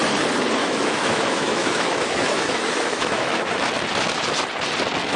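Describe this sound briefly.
Fighter jet engines running on an aircraft carrier flight deck, a loud, steady roar mixed with wind buffeting the microphone.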